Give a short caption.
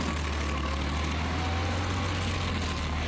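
Rayco RG50 stump grinder running steadily under load as its cutter wheel grinds a stump into chips. The engine's loud, constant drone blends with the even rush of the teeth chewing wood.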